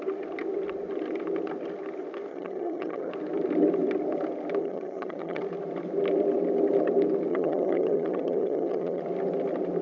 Grybeliai, Lithuania, tiny tiny ice
contact microphones on the list of very tiny ice...in the begining you can hear a plane flying above...